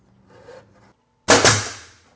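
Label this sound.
nail gun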